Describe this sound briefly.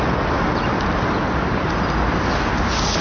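Steady hissing noise, even and unbroken.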